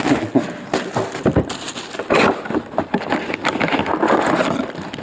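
Plastic wrap and cardboard of a sealed trading card box being torn open, with crinkling foil card packs handled and pulled out: an irregular run of crackling, tearing and sharp clicks.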